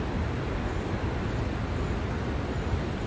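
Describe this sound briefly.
Steady outdoor ambience: a low rumble with a high insect chirring that pulses on and off above it.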